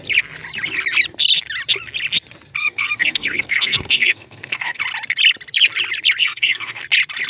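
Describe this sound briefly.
A flock of budgerigars chattering continuously, a dense warble full of quick, sharp chirps.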